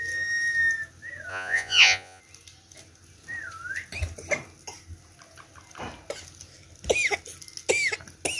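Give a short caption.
Rose-ringed (Indian ringneck) parakeet calling in short whistles and chirps.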